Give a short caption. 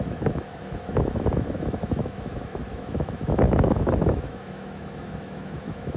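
Portable air conditioner running, its fan blowing a steady stream of air with a constant hum, and the air stream buffeting the microphone in uneven gusts.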